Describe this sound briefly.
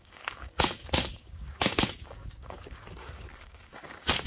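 AR-15 rifle firing 55-grain 5.56 mm rounds in quick pairs: six shots, two at a time.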